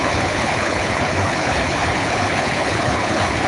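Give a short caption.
Mountain stream rushing over rocks and small falls, a steady, even rush of water with no breaks.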